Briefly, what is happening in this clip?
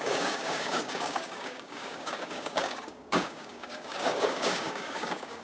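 Old roofing being pried and torn up from a flat roof deck: steady scraping and ripping as the layer is lifted and rolled back.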